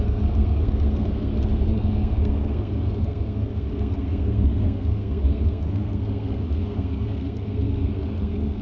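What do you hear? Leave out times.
Steady low rumble of wind buffeting an action camera's microphone on a moving bicycle, mixed with road and tyre noise.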